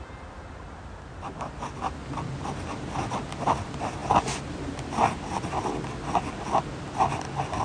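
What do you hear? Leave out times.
A long run of short, irregular scratching strokes.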